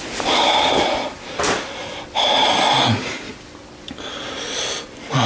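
A man breathing hard through his mouth in about five loud rasping breaths with pauses between, two of them ending in a short voiced sound: his mouth is burning from the extremely hot One Chip Challenge chili chip.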